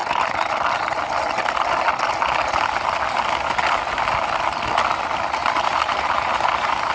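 Plastic toy cement mixer truck pushed by hand along rough concrete, its wheels rolling with a steady gritty rattle.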